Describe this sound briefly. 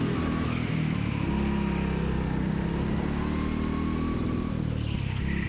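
Rental go-kart engine running under hard driving, heard from the kart, its pitch rising and falling as the driver accelerates and lifts for the corners.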